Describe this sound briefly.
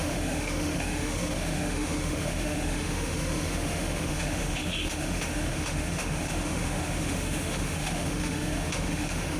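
Diesel engine of a JCB JS 215 LC tracked excavator running steadily at idle, an even drone with a constant hum in it.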